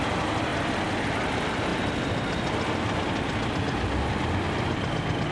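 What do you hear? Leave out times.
Large four-wheel-drive tractor's diesel engine running steadily close by.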